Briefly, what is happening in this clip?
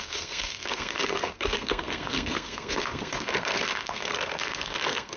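Plastic cling wrap and white wrapping paper crinkling and rustling as hands wrap a one-pound package of ground pork sausage.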